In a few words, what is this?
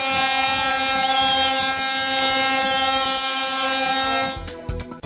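ship horn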